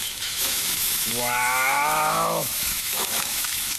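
Chicken sizzling on the hot grates of a gas grill, a steady frying hiss, with a few light clicks.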